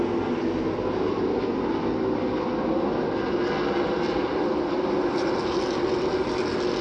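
NASCAR Xfinity Series stock cars' V8 engines running on the track, a loud steady drone of several cars at once.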